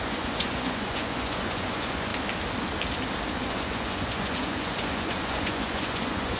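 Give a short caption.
Steady rain falling on leafy trees, with scattered sharper drops striking close by.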